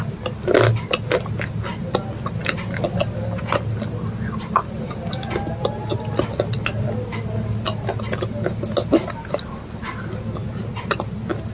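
Close-up mouth sounds of a person chewing food: many small wet clicks and smacks, with a louder one about half a second in, over a steady low hum.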